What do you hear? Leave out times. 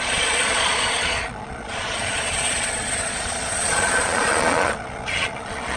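Cedar spinning on a wood lathe while a turning tool cuts it, a hissing, scraping cut that breaks off and starts again many times as the tool leaves and meets the wood.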